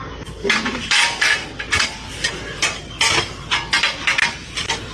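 Wooden tree-climbing frames clacking and knocking against a palm trunk as a climber shifts them upward: a run of sharp knocks, about two to three a second.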